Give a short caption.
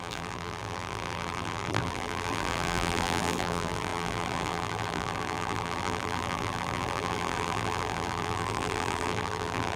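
Iveco side-loader garbage truck's diesel engine running as it moves along the kerb.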